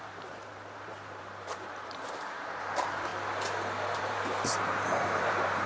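Running water in a koi pond filter system: a steady rushing hiss that grows louder from about halfway through, over a steady low hum.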